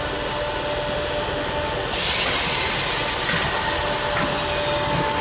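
Merseyrail electric train standing with a faint steady hum. About two seconds in comes a sudden loud hiss of compressed air that fades over a second or two, typical of the air brakes releasing just before the train pulls away.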